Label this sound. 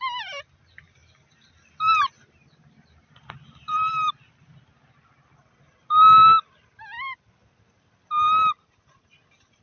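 monkey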